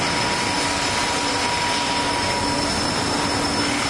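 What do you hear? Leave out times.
Kaltenbach WBZ 1500 plate drilling and profiling machine running: loud, steady industrial noise with a constant whine and a pulsing hum.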